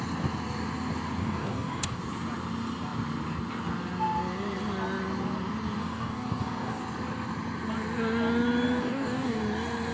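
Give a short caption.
LiuGong 939E excavator's diesel engine running under load while the long-reach boom and bucket work.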